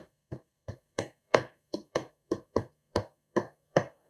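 Slow typing on a computer keyboard: about a dozen separate key presses, roughly three a second and unevenly spaced.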